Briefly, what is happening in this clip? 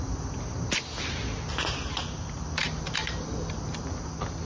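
Handling of a .25 AEA Challenger bullpup air rifle while a double-fed pellet is cleared.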